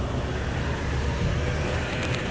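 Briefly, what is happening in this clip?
Steady low rumble of road traffic and truck engines.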